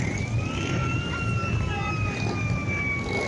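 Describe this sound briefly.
Several cruiser motorcycles riding slowly past in a procession, their engines running with a low, uneven throb.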